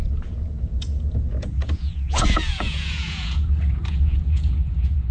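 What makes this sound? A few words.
fishing reel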